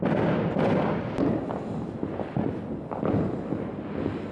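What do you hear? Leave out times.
Fireworks going off at ground level.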